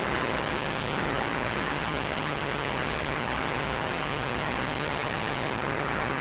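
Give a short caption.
Airflow rushing over the microphone of an E-flite P-47D Razorback RC warbird in flight, with the steady hum of its Cobra brushless electric motor and propeller underneath.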